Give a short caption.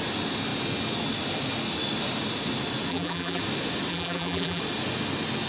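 Four-colour flexographic printing press running at speed, a loud, steady hiss-like machine noise with a low hum underneath as the printed web runs over its rollers.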